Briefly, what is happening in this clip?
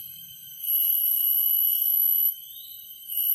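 Cicadas calling in tropical forest: several high, steady buzzing tones that cut in and out.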